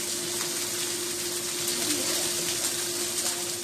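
Chicken pieces frying in oil in a nonstick frying pan: a steady sizzling hiss with faint scattered crackles, over a steady low hum.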